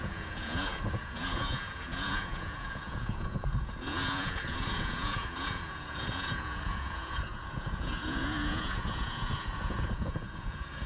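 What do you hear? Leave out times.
1983 Yamaha IT 250's two-stroke single-cylinder engine revving up and down constantly as the bike is ridden hard, with a steady clatter of knocks and rattles over it.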